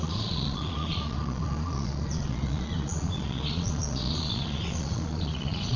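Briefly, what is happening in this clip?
Birds chirping.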